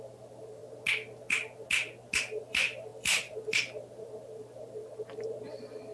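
Seven sharp snaps in a quick run, about two a second, each dying away fast, over a faint steady hum.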